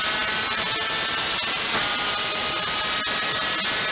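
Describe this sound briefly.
Onboard sound of a superkart's VM 250cc two-stroke engine running at high revs, a hard buzzing whine that keeps climbing in pitch and drops back in steps.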